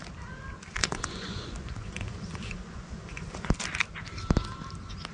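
A cat chewing pieces of chocolate-coated biscuit, with a few sharp crunches, the loudest in the second half.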